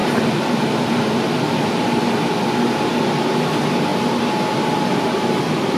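Steady room tone: an even hiss with a faint steady hum.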